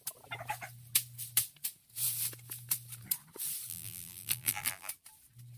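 Bolo knife chopping through tall grass stalks: sharp cuts in quick, uneven succession. Under them a low hum switches on and off every second and a half or so, and a short falling animal call sounds right at the start.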